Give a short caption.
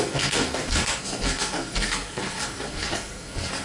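Scattered light clicks and knocks in a small room.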